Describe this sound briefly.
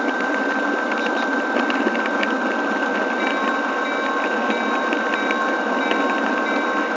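Model train rolling along the layout's track, heard from a camera riding on it: a steady whir of small wheels and motor with a constant high whine, and scattered clicks as the wheels cross rail joints and turnouts.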